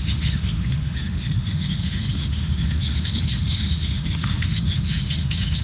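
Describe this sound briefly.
Scattered splashes and knocks of someone working in shallow muddy water, over a steady low rumble and a faint steady high hum.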